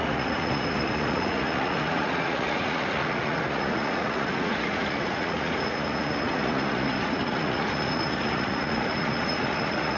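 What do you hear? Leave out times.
British Rail Class 47 diesel locomotive passing at the platform with a train of vans: its Sulzer engine running and the wheels rumbling over the rails.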